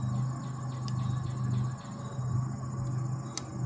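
Crickets chirping steadily over a faint low hum, with a single sharp click about three and a half seconds in.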